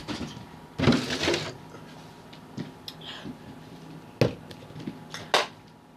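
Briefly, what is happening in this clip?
A few sudden knocks and clatters of household objects being handled over a steady low hum.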